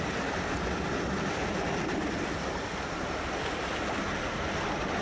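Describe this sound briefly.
Sea surf washing in continuously, rising and falling in slow swells, with wind rumbling on the microphone.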